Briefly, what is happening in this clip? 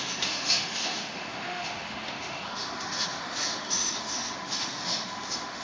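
Valtra 785 tractor's diesel engine running steadily while its boom-mounted rotary saw-disc hedge cutter chops through branches, with frequent short sharp cracks of wood being cut.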